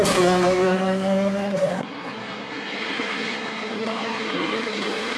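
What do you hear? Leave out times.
Rally car passing at full throttle on a gravel stage, its engine note climbing in steps as it accelerates.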